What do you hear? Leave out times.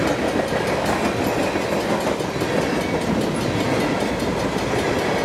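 Freight train tank cars rolling past steadily, their steel wheels running on the rails with a continuous, even noise.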